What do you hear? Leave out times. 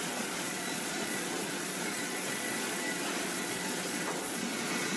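Automatic sawmill line running, its horizontal circular saw blade slicing boards off cants.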